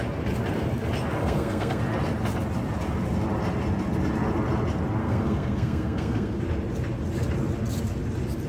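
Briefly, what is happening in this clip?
Narrow-gauge MBxd2 diesel railcar's engine idling with a steady low rumble, while a hand-pushed flat trolley rolls along the rails.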